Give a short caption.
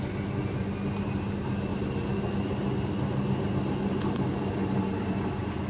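Zanussi ZWT71401WA front-loading washing machine spinning a load of two soaked towels.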